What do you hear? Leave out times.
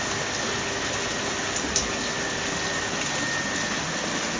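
Steady rain falling on garden foliage and ground, with scattered close drips ticking through it.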